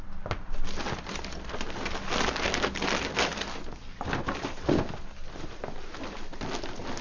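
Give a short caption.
Rustling and crinkling of tote bags and clothing being handled, with scattered soft knocks.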